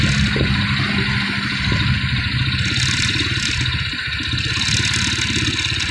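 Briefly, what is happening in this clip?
A heavily loaded truck's engine drones steadily as it climbs, heard from close behind.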